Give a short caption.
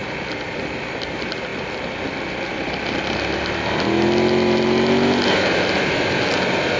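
Buell 1125R V-twin motorcycle on the move: steady wind rush and road noise over the camera.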